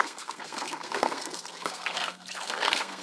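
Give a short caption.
Water splashing and trickling as hands scrub and rub a wet plastic toy dump truck, in uneven bursts.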